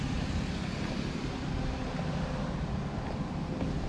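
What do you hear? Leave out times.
Outdoor street ambience with road traffic.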